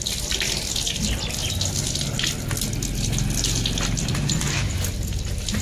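Water from a garden hose running and splashing over a wet dog's coat and onto a concrete floor, with scattered drips.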